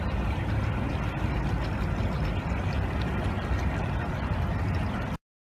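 Steady low outdoor rumble with no distinct events, cutting off abruptly to silence about five seconds in.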